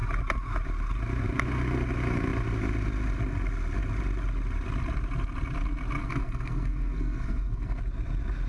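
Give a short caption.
Onboard sound of a racing kart's Briggs & Stratton World Formula single-cylinder four-stroke engine at high revs, a steady engine note under wind noise.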